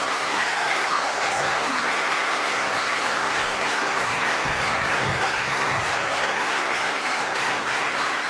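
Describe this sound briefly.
A large concert audience applauding steadily.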